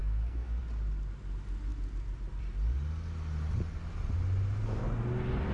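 Car engine idling low, then revving up about two and a half seconds in as the car pulls away and accelerates. Wind rushing over the microphone builds near the end as the car gathers speed.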